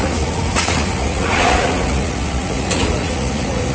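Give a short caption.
Automated sangak bread machinery running: a steady mechanical hum.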